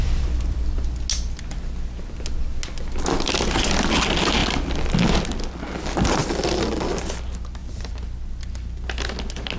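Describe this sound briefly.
Paper crumpling and tearing as a wrapped gift box is opened, in bouts of rustling with a few sharp knocks.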